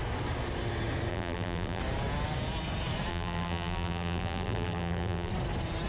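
Rotax Max DD2 125 cc two-stroke kart engine running under way, its pitch wavering gently up and down, under heavy wind rumble on the onboard microphone.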